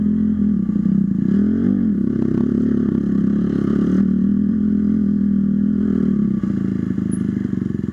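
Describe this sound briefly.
Dirt bike engine running under constantly changing throttle, its pitch wandering up and down.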